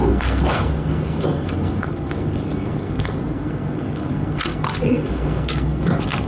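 Boning knife cutting through beef fat and connective tissue on a hanging carcass, with short crackling and tearing sounds as the meat is pulled away, coming in scattered clusters and loudest about four and a half seconds in. A steady low hum runs underneath.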